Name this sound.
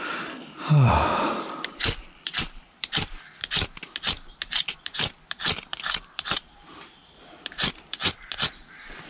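ferro rod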